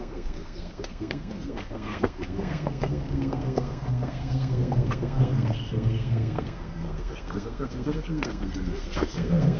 Synagoge, Dzierżoniów, Polen - into the Synagogue
on the way into the synagogue, we are passing a christian church service. As Rafael told us, the place is open to everybody.
(Sony PCM D50)
21 October, ~12:00